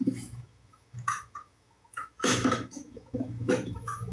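Plastic toilet-cistern fittings clicking and knocking against the hollow plastic tank as they are handled and fitted, with one sharper knock about halfway through.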